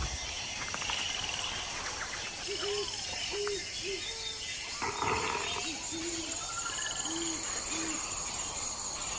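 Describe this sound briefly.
Wild birds calling.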